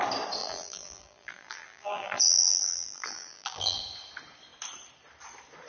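A table tennis rally: the ball clicks in quick, uneven succession as it strikes the rackets and the table, with the loudest hit about two and a half seconds in followed by a brief high ring.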